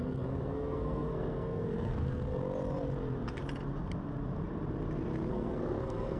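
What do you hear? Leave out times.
BMW M4's twin-turbo straight-six engine heard from inside the cabin under hard acceleration.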